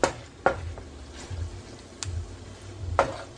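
Wooden spoon stirring shrimp, chicken and onions in a frying pan, knocking sharply against the pan about six times, over a faint sizzle of the butter they are cooking in.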